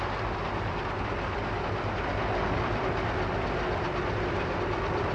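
CLAAS MERCATOR combine harvester with its six-cylinder diesel running steadily while it cuts standing grain. The machine gives a constant mechanical rumble with a low hum and a steady mid-pitched drone.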